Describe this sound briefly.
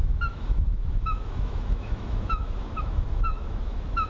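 A Eurasian coot calling, a string of about nine short notes, each slurring slightly downward, over a steady low rumble of wind on the microphone.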